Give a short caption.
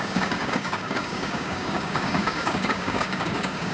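BR Standard 4 class 2-6-4T steam tank engine and its coaches running past, wheels clickety-clacking over the rail joints.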